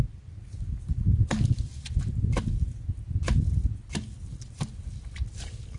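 A metal pipe jabbed into a mud and clay bank: about six sharp knocks, roughly one a second.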